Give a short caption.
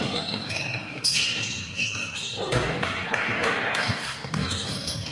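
Basketball being dribbled and bounced on a hardwood gym floor during a game, with players' voices calling out, echoing in a large gymnasium.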